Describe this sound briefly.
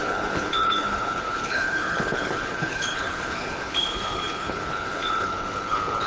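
Chimes ringing.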